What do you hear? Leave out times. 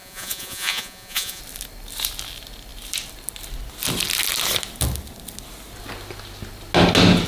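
Plastic food packaging crinkling and rustling in bursts as it is handled, with scattered small clicks.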